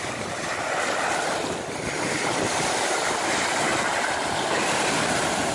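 Sea waves breaking and washing up a beach, a steady surf hiss with some wind on the microphone. A wave surges louder about five seconds in.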